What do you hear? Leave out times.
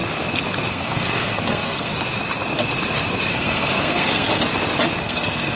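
Steady rain and wind noise, with a few sharp taps on top.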